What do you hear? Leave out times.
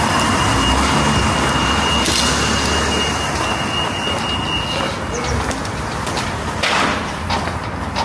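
Town street ambience: steady traffic noise from cars on the road.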